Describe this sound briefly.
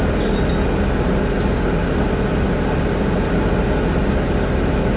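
Vehicle engine idling steadily with a constant low rumble, heard from inside the cab.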